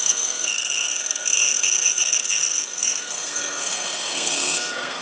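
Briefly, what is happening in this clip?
Scattered light knocks and clicks of wood being handled.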